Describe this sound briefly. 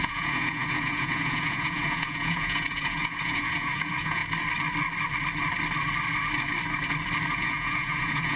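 Winged dirt late model race car's V8 engine running steadily at low, even revs, heard from the in-car camera in the cockpit.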